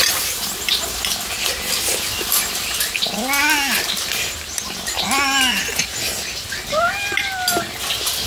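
Domestic cat meowing three times, each a drawn-out arching call, the last sliding down in pitch, with light clicks of a spoon against a plate between them.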